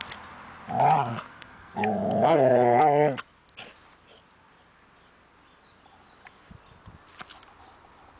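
Kerry blue terrier play-growling: a short growl about a second in, then a longer, wavering growl of about a second and a half. After that only faint ticks are heard.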